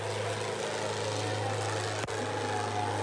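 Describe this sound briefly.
Diesel tractor engines running hard under full load as two tractors pull against each other in a tug-of-war, with a crowd shouting over them.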